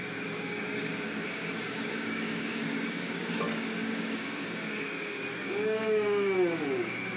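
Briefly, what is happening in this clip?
Electric centrifugal juicer running, a steady motor hum with a high whine.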